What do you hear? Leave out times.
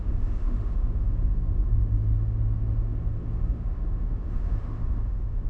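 A car driving along a road, heard from inside the cabin: a steady low engine rumble and tyre noise, the engine's pitch shifting a few times as the speed changes.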